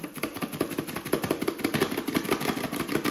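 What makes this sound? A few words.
spoon stirring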